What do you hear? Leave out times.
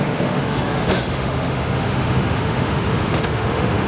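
Scania R 500's V8 diesel engine with open high exhaust pipes pulling the truck away, heard from inside the cab.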